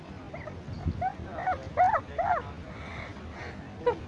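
Several short, high-pitched yelps in quick succession, starting about a second in and lasting a second and a half, each rising and falling in pitch, over steady low background noise.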